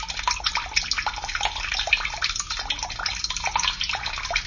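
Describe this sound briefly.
Water splashing steadily down a small rocky cascade, a continuous bright spattering rush.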